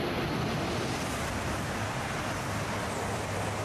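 Tohoku Shinkansen bullet train passing through the station at about 320 km/h: a loud, steady rushing of air and wheels on rail, with a low hum underneath.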